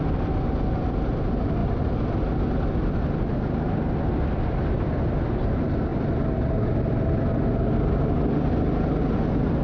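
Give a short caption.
Go-kart engine running under way, loud and steady, its pitch drifting a little up and down as the kart goes through the corners.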